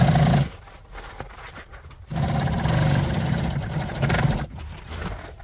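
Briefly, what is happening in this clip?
Industrial sewing machine stitching a listing strip onto vinyl upholstery, running in about a dozen short runs with pauses between as the material is fed and repositioned.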